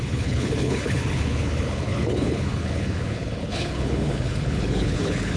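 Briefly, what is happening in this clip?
Steady low rumble of road traffic.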